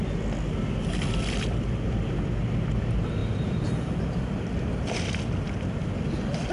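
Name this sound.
ambient noise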